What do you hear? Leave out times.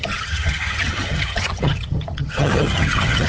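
Water lapping and splashing against a small fishing boat, surging unevenly, with a low irregular rumble underneath.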